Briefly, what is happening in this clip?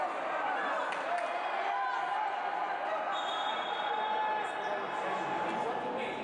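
Basketball game in an echoing sports hall: a basketball bouncing on the court floor amid voices and shouts from players and spectators, with short high squeaks.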